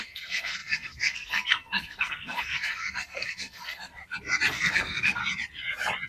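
A pack of small dogs, dachshunds and a pug, play-fighting at close quarters, panting, with quick irregular scuffling sounds.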